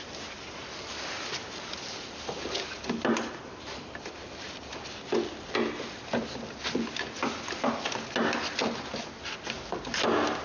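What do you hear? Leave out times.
A plastic coolant expansion tank is handled and pushed into its mount in a car's engine bay: irregular hard-plastic knocks, clunks and rubbing.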